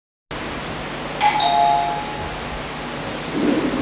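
A two-note ding-dong chime, a higher note followed at once by a lower one, rings out about one and a half seconds in and dies away over faint room sound.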